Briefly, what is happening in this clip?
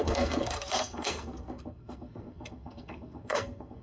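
Metal parts of an instrument chassis clattering and clicking as they are handled.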